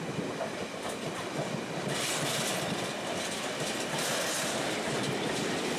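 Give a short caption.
Train of London Underground S Stock cars hauled by Class 20 diesel locomotives passing close by, wheels clattering over rail joints.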